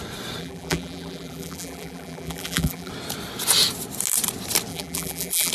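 Trading cards and their plastic sleeves being handled: a few light clicks in the first half, plastic crinkling a little past halfway, then two sharp snaps near the end, the loudest sounds.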